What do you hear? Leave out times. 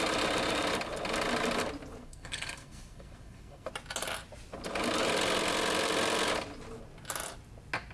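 Bernina sewing machine stitching a binding strip through quilted, batting-backed panels.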